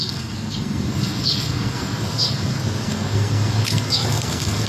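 Short high chirps repeating about once a second over a low steady hum, with a single sharp click shortly before the end.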